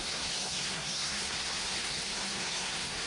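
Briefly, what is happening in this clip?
Handheld shower head spraying water onto a hedgehog and the bathtub floor: a steady hiss of running water.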